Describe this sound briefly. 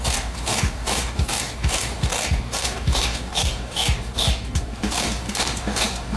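Chef's knife dicing celery stalks on a plastic cutting board.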